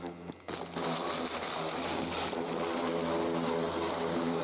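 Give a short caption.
A small rechargeable wand body massager's vibration motor running with a steady hum.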